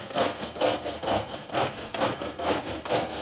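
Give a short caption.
Plastic pull-string mini chopper worked rapidly by hand.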